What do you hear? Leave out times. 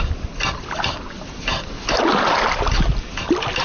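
Shallow creek water sloshing and splashing around a wading angler, in uneven bursts, with a low rumble on the microphone. It starts after a moment of silence.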